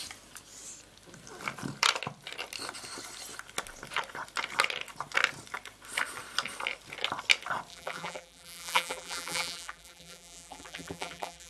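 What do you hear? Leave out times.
A dog eating dry kibble from a plastic slow-feeder bowl: irregular clicks, rattles and scrapes as it noses the kibble around the pegs, with crunching as it chews.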